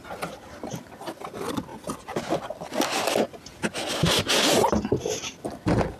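Cardboard packaging being handled: box flaps clicking and rustling, then a longer stretch of scraping as a padded fabric carry case is pulled out of the box, and a soft thump about five and a half seconds in as the case is set down on a wooden table.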